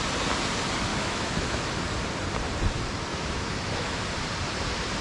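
Steady, even rush of fast-flowing mountain water, with one small knock about three seconds in.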